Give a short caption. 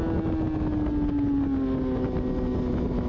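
Motorcycle engine running hard on a racetrack with a steady rushing noise underneath.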